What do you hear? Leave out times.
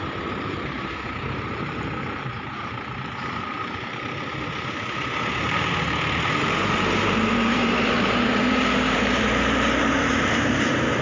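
Light truck loaded with sugarcane driving over a railway level crossing.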